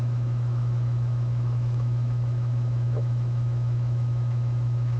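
A steady low hum throughout, with faint sounds of sipping from a ceramic mug and a short click near the end.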